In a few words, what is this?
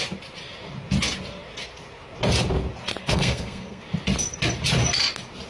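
door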